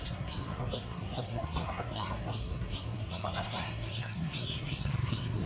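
Chickens clucking, with a short high chirping call repeating about three times a second, over a steady low hum.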